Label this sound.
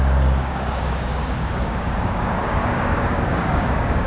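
road traffic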